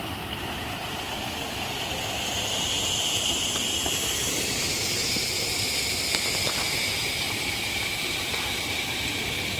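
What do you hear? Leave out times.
Steady rush of water from a small waterfall pouring into a pond.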